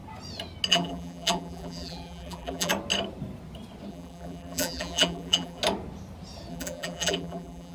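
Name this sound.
hand tool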